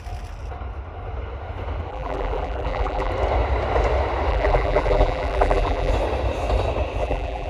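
Three-car KiHa 40 diesel railcar train passing, its diesel engines and wheels on the rails building to a peak midway and fading away. A level-crossing warning alarm beeps steadily, about twice a second, at the start.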